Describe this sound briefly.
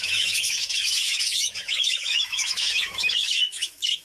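A large colony of budgerigars chattering: a dense, continuous mass of warbling chirps from many birds at once.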